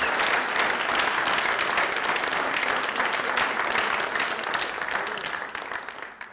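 Audience applauding, a dense steady clatter of many hands clapping that fades away near the end.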